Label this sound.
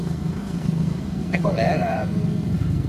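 engine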